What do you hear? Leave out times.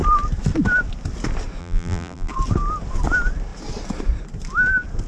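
A man whistling a tune in short, separate notes, some sliding upward, while he walks. Irregular taps of trekking poles and footsteps on the trail sound underneath.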